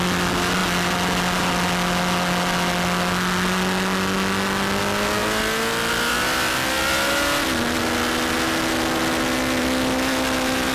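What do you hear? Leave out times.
Onboard sound of a Honda CBR1000 sportbike's inline-four engine at track speed, under heavy wind rush on the microphone. The engine pitch slides down and back up several times.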